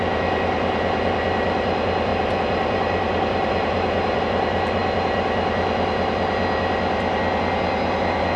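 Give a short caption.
KiwiRail DFB class diesel-electric locomotive running with a steady high whine over the engine's pulse.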